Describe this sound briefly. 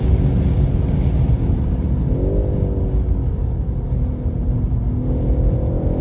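A 2023 BMW M3 Competition's twin-turbo inline-six accelerating hard on track.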